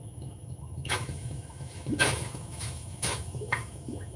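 Buffalo hot sauce shaken out of its bottle into an empty stainless steel stockpot: five short splats and sputters over a few seconds as the sauce glugs out and hits the metal.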